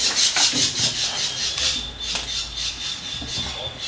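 Plastic rubbing and rasping in quick strokes, about five a second, as a fermentation airlock is twisted and pushed into the hole in a plastic fermenter bucket's lid. The rubbing eases off after about two seconds.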